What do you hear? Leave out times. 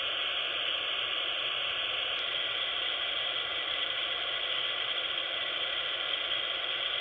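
Uniden SDS100 scanner's speaker putting out steady static on an 800 MHz Motorola SmartZone control-channel frequency, the data not coming through in this mode. The hiss changes tone abruptly several times.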